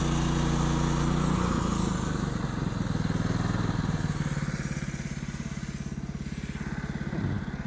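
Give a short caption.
Norwood LM29 portable band sawmill's gas engine running hard as the band blade saws through a log, loud and steady.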